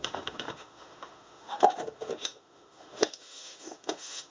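Light clicks and taps of a plastic measuring spoon against a cardboard cornstarch container and its contents as half a teaspoon is scooped, levelled and tipped out. There is a quick run of small clicks at the start, a few sharper knocks after that, and a short rustle near the end as the container is handled.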